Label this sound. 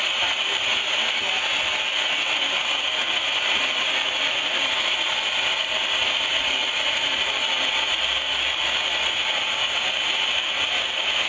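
steam locomotive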